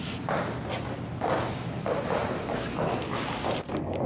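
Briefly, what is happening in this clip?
A Great Pyrenees playing with a tennis ball on rubber floor mats: scattered paw thumps, scuffs and knocks at irregular intervals, with a steady low hum underneath.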